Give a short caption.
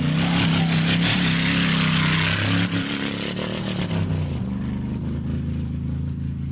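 Rally 4x4's engine running hard at high revs.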